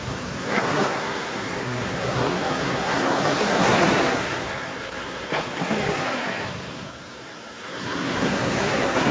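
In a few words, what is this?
ocean waves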